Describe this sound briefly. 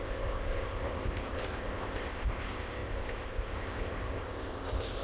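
Steady, unbroken rumbling roar of the Litli Hrútur fissure eruption's lava fountain at the crater, heavy in the low end.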